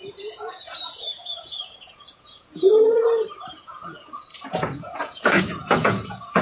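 Goat's hooves knocking and scraping on a wooden slatted floor as the buck stumbles on unsteady legs, a sign of the nervous-system effects of heartwater. There are several sharp knocks in the last two seconds. Before that come faint bird chirps and one short low call about two and a half seconds in.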